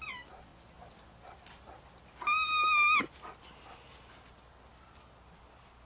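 A dog biting a rubber squeaky ball: a short falling squeak, then about two seconds later a loud, steady high-pitched squeal held for nearly a second that drops in pitch as it ends.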